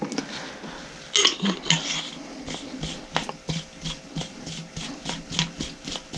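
Fingers rubbing worm oil around the inside rim of an aluminum hand-injector barrel: a quick, even run of light rubbing squeaks and clicks, with a few sharper knocks of metal being handled, about a second in and again near the end.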